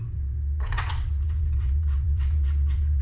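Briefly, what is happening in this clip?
Small metallic clicks and clinks of steel bolts being handled and threaded by hand into a New Process 208 transfer case.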